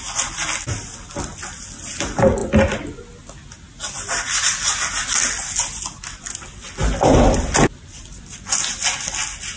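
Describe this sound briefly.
Raw turkey being cut and pulled apart by knife and hand: intermittent wet tearing and slicing of skin, meat and joints, with a few sharp knocks against the plastic cutting board.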